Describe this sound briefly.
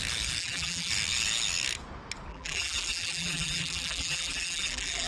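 Centrepin reel's ratchet check buzzing in a fast run of clicks as the spool turns.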